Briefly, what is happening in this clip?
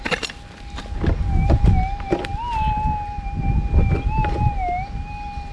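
Minelab GPX 6000 metal detector playing its steady threshold hum through its speaker.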